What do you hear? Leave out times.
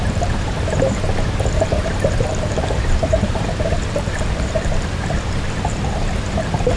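Steady flow of water in a goldfish pond, heard through a submerged camera, with a faint steady hum beneath it.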